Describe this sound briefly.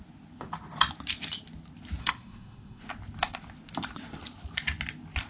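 Steel gearbox gears and shafts of a 125 pit bike being handled: irregular metal clicks and clinks as a gear is fitted onto its shaft and the two gear shafts are meshed together by hand.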